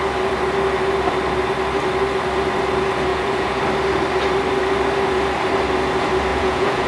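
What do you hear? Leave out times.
Diesel railcar engine idling: a steady hum with one constant mid-pitched tone over a low rumble.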